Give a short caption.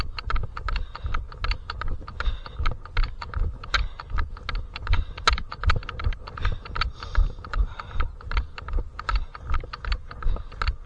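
Footsteps of a trail runner climbing a steep mountain path: a steady run of footfalls and small knocks.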